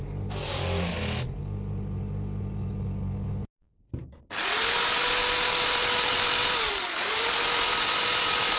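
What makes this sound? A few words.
power tool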